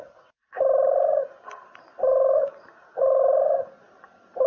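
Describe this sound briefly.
Collared dove cooing.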